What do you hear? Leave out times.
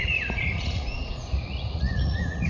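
Several songbirds singing at once: a dense, unbroken chorus of overlapping chirps and trills.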